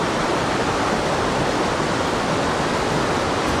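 Rocky mountain creek rushing close by over stone ledges in a small rapid, a steady loud rush of water.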